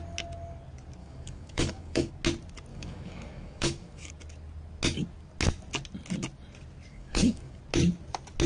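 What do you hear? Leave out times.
A flat metal tool chipping and scraping at sandy rock around an embedded orange gemstone: many sharp taps and cracks, irregular and often in quick runs. There are a couple of brief hissing sprays of grit and water.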